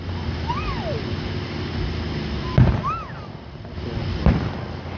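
Aerial fireworks shells bursting at a distance: two sharp bangs about a second and a half apart, the first the louder.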